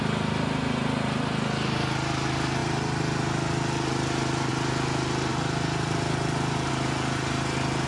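Fishing boat's engine running steadily, a continuous mechanical drone at an even pitch.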